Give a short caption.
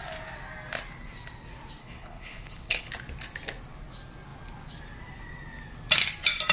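A few sharp knocks early on as an egg is cracked on a stainless steel mixing bowl.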